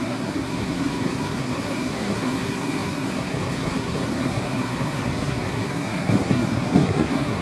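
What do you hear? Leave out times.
Ocean surf.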